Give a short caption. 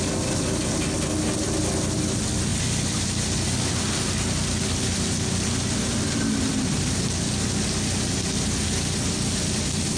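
Bridge-type CNC gantry milling machine face milling a metal workpiece with a 160 mm face mill: a steady cutting noise with a constant hum under a rain-like hiss of coolant spray and falling chips.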